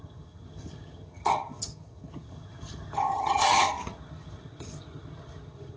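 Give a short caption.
Steel electrical box clanking as a robot gripper sets it down on a hard floor.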